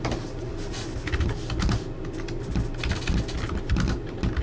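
Typing on a computer keyboard: irregular key clicks, with a few harder strokes in the second half.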